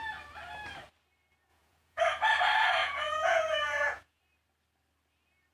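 A rooster crowing twice: a shorter crow, then a louder, longer one about two seconds long.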